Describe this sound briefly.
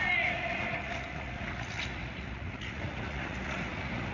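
Ice hockey rink ambience heard from behind the net: a steady rushing noise.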